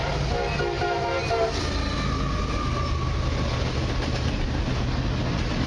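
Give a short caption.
Freight locomotive's air horn sounding for a grade crossing in several blasts.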